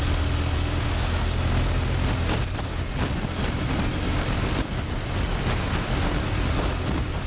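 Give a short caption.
Motorcycle engine running under way, its hum shifting in pitch a few times, with heavy wind rushing over the microphone.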